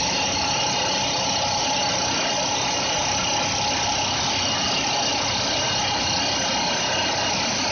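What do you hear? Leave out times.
Excavator-mounted FINE EX-Drill 300 hydraulic rock drill drilling into rock, a loud steady mechanical din of rapid hammering that never lets up, mixed with the excavator's engine running.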